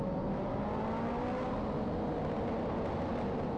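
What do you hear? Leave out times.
A group of superbikes and motorcycles riding through a tunnel, engines revving up and easing off several times.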